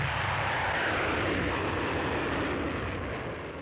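Jet aircraft passing: a loud rushing engine noise that swells about a second in, then falls in pitch and fades toward the end, over a steady low rumble.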